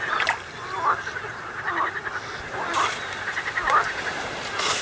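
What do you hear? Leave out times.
Frogs croaking in a chorus of short repeated calls.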